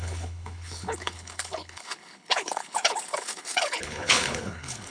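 Wrapping paper rustling and tearing as a gift-wrapped box is unwrapped, in many short irregular crackles. A low hum fades out over the first two seconds.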